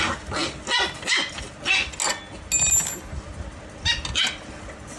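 A dog barking repeatedly in short, sharp barks, a quick run of them in the first couple of seconds and two more about four seconds in.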